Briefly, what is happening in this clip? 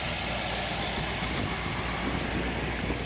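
Chevy V8 in a Datsun 240Z idling steadily, a deep low rumble from its twin exhaust tips.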